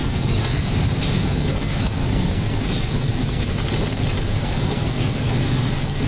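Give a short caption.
Diesel railcar running along the line: a steady engine drone with running noise from the wheels and rails, and some wind on the microphone.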